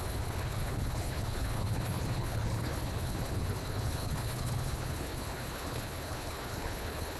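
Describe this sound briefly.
Steady background hiss and hum of room tone with a faint, thin high whine.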